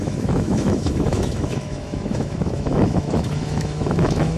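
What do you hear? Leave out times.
Small petrol engine of a large RC racing boat being started.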